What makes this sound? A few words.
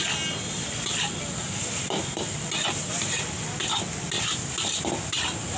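wok stir-frying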